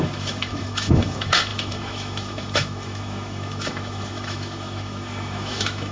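A few scattered light knocks and clicks of a spatula and plastic blender jar as a chopped onion and breadcrumb mixture is scraped out onto minced beef, with a low thump about half a second in and the sharpest click shortly after. A faint steady hum lies underneath.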